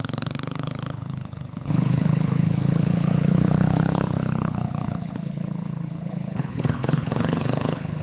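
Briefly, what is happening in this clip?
Predator 212 Ghost single-cylinder go-kart engine running as the kart drives, the throttle opened and eased again and again so the engine note swells and drops. The engine is brand new and still in its break-in period.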